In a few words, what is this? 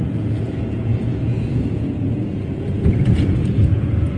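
car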